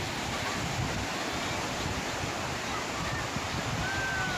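Steady wash of sea surf and wind on an open beach, with a few short, faint high calls near the end.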